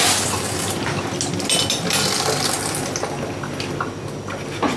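Kitchen clatter: light clinks and knocks of dishes and utensils at the counter and sink, with a hiss that fades out within the first second.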